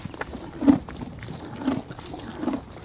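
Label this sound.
horse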